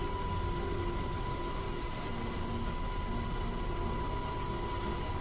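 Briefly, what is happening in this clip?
Helicopter cabin noise with the side door open while hovering for a hoist rescue: steady engine and rotor noise with a low rumble and a constant high whine.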